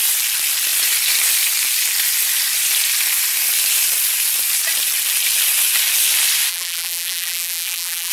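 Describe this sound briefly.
Johnsonville Italian sausages, with sliced peppers and onions, sizzling steadily in a cast iron skillet over a wood fire.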